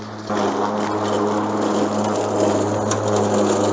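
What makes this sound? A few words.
lawn mower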